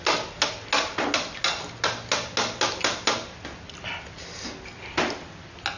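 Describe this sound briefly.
Wooden chopsticks tapping and clicking against a stainless steel tray while picking up noodles.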